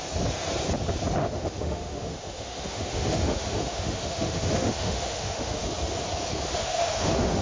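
Waterfall falling onto rocks close by, a loud, steady rush of water, with spray and wind buffeting the microphone.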